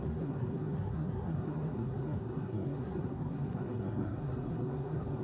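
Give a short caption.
Steady low mechanical hum with a constant drone, with a few faint clicks and smacks of eating fried chicken by hand.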